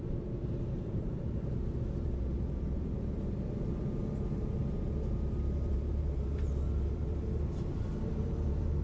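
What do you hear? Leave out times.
Diesel passenger train running along the line, heard from inside the carriage: a steady low rumble with engine hum.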